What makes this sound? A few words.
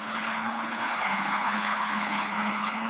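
drifting car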